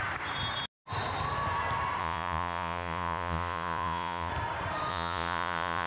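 Spectators chattering and cheering in a gym, with sharp volleyball hits and sneakers squeaking on the court. The sound cuts out completely for a moment about half a second in.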